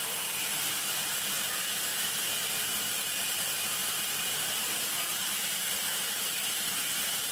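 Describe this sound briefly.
Sawmill band saw running while a log is fed through it: a steady, even hiss that holds constant with no breaks.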